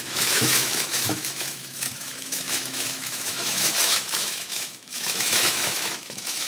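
Plastic or paper packaging crinkling and rustling as a wrapped item is handled and unwrapped, in repeated loud surges.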